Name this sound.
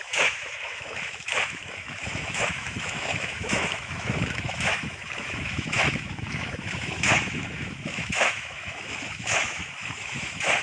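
water splash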